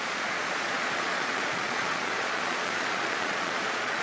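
Large audience applauding, a dense and steady clapping.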